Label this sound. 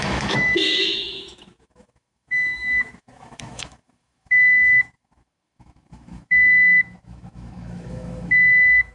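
car alarm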